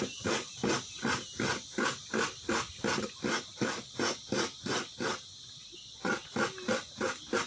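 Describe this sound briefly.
A coconut half being scraped against the serrated blade of a kabayo, a bench coconut grater.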